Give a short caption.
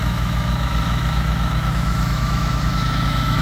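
Diesel engines of a Yanmar mini excavator and a Yanmar tracked mini dumper running steadily at work.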